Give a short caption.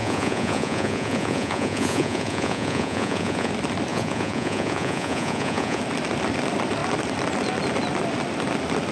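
Steady rain falling: an even hiss with a few sharper ticks of drops hitting.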